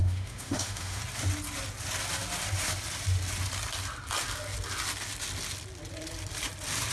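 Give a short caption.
Crumbled jaggery pieces dropping and knocking into an iron kadhai: a scattering of sharp clicks and knocks.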